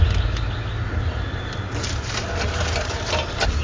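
Small paper-and-twig kindling fire crackling faintly in a wood stove firebox: a few scattered sharp pops over a low steady rumble, with the hiss brightening about halfway through as the fire takes hold.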